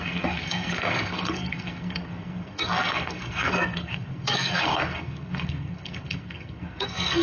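Water poured from a steel mug into a kadai of browned duck meat, then a spatula stirring the meat and water, with scraping strokes and a sharp knock against the pan about halfway through.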